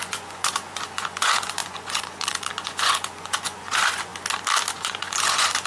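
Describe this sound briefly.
Plastic Rubik's cube being turned by hand.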